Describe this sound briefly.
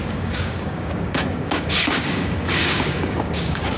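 Handling noise.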